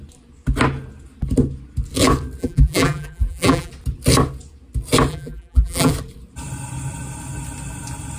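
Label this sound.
knife chopping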